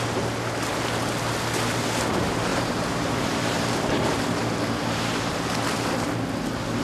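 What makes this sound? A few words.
boat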